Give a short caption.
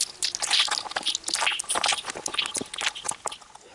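Dry plant material crackling and snapping in many small irregular crackles as dead roots and old stalks are pulled and torn out of a perennial clump by hand.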